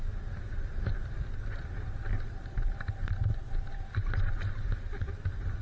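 Skis sliding over snow, with uneven low wind rumble on the skier's camera microphone and a few sharp clicks scattered through.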